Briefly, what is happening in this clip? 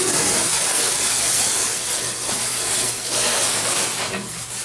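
Plastic shopping bag rustling and crinkling as it is handled and rummaged through, with a few sharp knocks.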